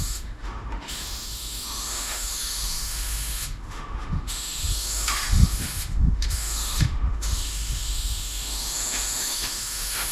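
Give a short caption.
Aerosol spray paint can hissing in long bursts, broken by many short pauses between strokes.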